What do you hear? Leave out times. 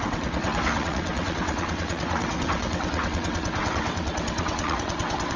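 Engine-driven concrete mixer running.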